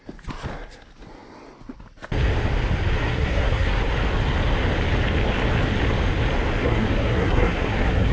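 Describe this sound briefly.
Wind blowing across the camera microphone, mixed with mountain bike tyre rumble on a dirt road.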